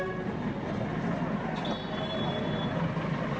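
Street traffic with a steady rumble and high-pitched vehicle horns: a short toot at the very start, then one horn held for about a second from about one and a half seconds in.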